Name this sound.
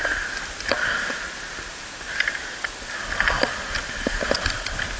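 breathing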